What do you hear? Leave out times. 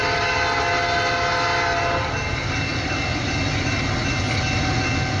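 Multi-chime air horn of a Norfolk Southern diesel freight locomotive sounding the grade-crossing signal, long, long, short, long, under the steady rumble of the approaching train.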